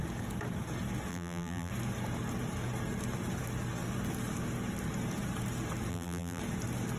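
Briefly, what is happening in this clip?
Whole shrimp simmering in broth in a pan on a gas stove, a soft bubbling over a steady low mechanical hum.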